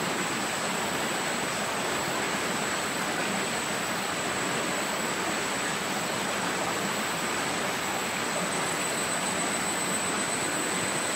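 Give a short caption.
Steady forest background noise: an even hiss with a constant high-pitched whine on one note.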